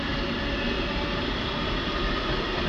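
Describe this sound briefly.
Electric passenger train moving slowly past, a steady low rumble under a whine of several tones that glide slowly in pitch from its traction equipment.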